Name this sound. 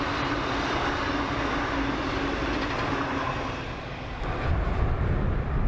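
freight train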